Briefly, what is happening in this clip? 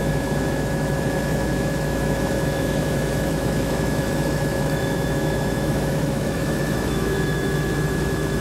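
Steady drone of a small survey aircraft's engine and propeller, heard from inside the cabin as a constant hum with several held tones over a rushing noise.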